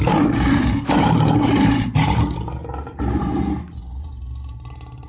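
Lion roaring: a run of loud roars over the first two and a half seconds and another one about three seconds in, after which the sound is much quieter.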